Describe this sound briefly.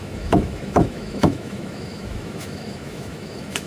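Chopping with a blade.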